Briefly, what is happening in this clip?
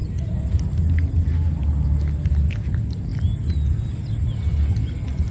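Low rumble of wind buffeting the microphone, with faint small clicks and smacks of baby macaques chewing banana.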